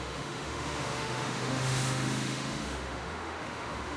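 Road traffic: a car drives past, swelling to its loudest about halfway through and then fading, over a steady background hum of traffic.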